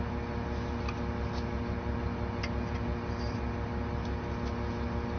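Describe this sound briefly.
An engine idling steadily, a low rumble with a constant hum, with a few faint short clicks.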